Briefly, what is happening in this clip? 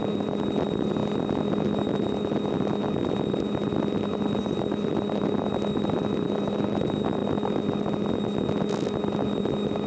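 Light aircraft's piston engine and propeller droning steadily in cruise, heard inside the cockpit, with a faint steady high whine over it and two faint clicks.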